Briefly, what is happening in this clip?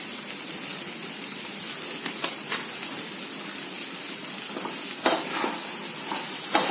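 Potato, paneer and vegetable stuffing frying in a non-stick pan with a steady sizzle.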